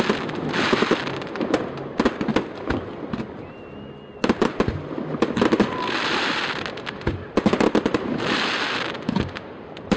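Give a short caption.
Fireworks display: rapid volleys of aerial shell bursts, many bangs in quick succession.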